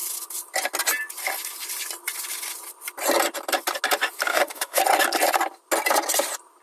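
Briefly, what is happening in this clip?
Washing up by hand in a stainless steel sink: a sponge scrubbing a non-stick pan, with pans and utensils clattering in shallow dishwater.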